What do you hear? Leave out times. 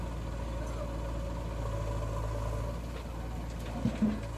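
Heavy diesel engine of farm or earthmoving machinery running at a steady speed.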